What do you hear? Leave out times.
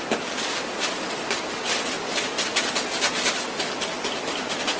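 Wet, soapy hands patting and pressing a damp wool felt heart on bubble wrap.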